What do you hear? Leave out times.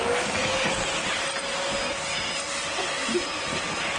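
Vacuum cleaner switched on.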